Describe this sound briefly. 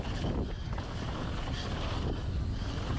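Downhill mountain bike descending a rough, rocky trail: a steady rush of wind and tyre noise with frequent knocks and rattles.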